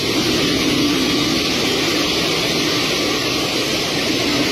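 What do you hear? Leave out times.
Military transport jet's turbofan engines running close by: a loud, steady rush with a faint high whine that slowly shifts in pitch.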